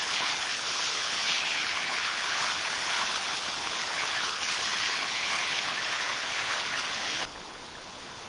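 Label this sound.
frying food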